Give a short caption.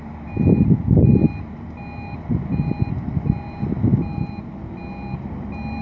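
Loaded articulated dump truck reversing, its back-up alarm beeping steadily over the diesel engine. The engine rumbles underneath, with irregular loud low surges as the truck climbs the soft ramp.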